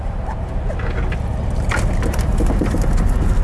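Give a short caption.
Cast net hauled up from the water onto a boat deck, water pouring off its mesh.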